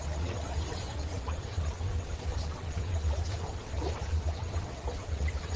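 Steady outdoor background noise: a low, uneven rumble under a soft hiss, with a few faint small ticks.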